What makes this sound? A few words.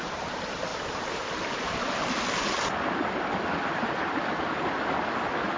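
stream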